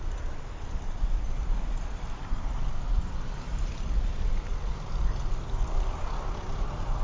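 Wind buffeting the microphone of a camera carried on a moving bicycle: a loud, uneven rumble that swells a little toward the end.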